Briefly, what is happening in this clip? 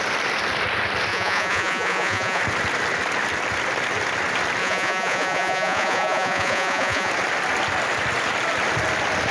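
Large theatre audience applauding steadily in a sustained ovation.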